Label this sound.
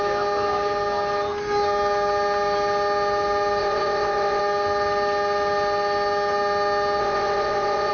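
train horn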